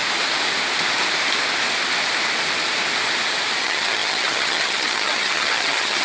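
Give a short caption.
Heavy downpour with floodwater running in the street: a steady, dense hiss of rain and rushing water.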